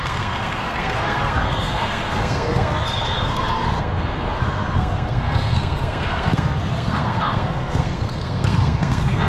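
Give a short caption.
Volleyball being struck in a rally, sharp hits over a steady hum of voices in a large hall.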